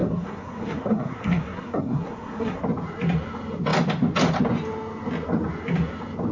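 Epson ET-8550 inkjet photo printer printing quietly, its print head shuttling back and forth in an even rhythm a little under once a second, each pass with a faint high whine. Two louder sharp mechanical sounds come close together about halfway through.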